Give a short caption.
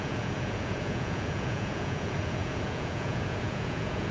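Steady flight-deck noise of an Airbus A320 taxiing in with its jet engines at idle: an even rush with a low rumble underneath.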